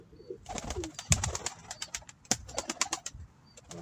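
A domestic pigeon giving a soft, low coo, then a run of sharp, irregular clicks and flutters lasting about two and a half seconds. The clicks fit its wings flapping as it hops off the ground.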